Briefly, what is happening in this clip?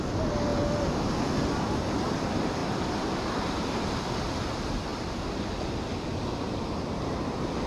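Ocean surf breaking on a beach.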